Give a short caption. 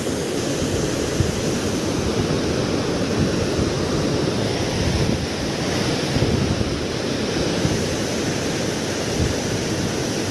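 Floodwater pouring through Binga Dam's open spillway gates and rushing down the concrete spillway: a loud, steady roar of water.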